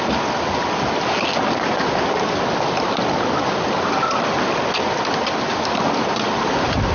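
Battered bamboo shoot pieces deep-frying in a pot of oil: a steady sizzle with scattered sharp pops and crackles.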